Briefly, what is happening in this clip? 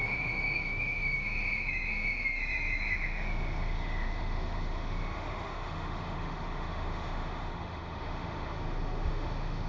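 Alstom Coradia LINT 54 diesel multiple unit.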